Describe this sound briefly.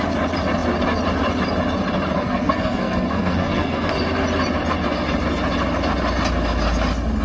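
Crawler bulldozer at work.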